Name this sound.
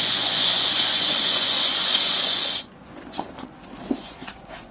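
hiss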